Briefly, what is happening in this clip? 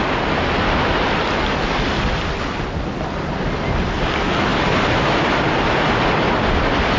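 Small sea waves breaking and washing up over sand and rocks.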